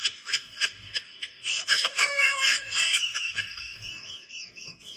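High-pitched human laughter in quick bursts, with a longer held cry about two seconds in.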